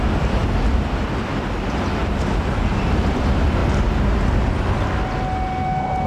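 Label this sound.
electric train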